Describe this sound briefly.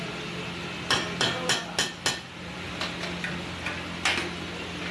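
A metal spatula or masher knocking on a large flat pav bhaji griddle (tawa).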